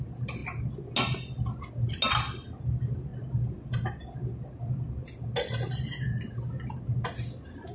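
Metal fork clinking and scraping against a plate about five times as pancakes are cut and picked up, over a low steady background hum.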